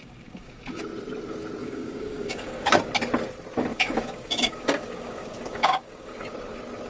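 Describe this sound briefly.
Metal clanks and scrapes of an aluminium pressure cooker's lid being taken off and of a steel ladle knocking against the pot while stirring.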